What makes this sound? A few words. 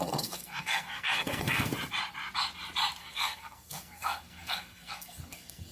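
dog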